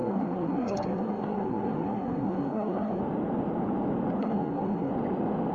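Steady car-cabin noise of a car driving, picked up by a dashcam: an even engine and road hum with no changes, with a few faint clicks in the first second or so.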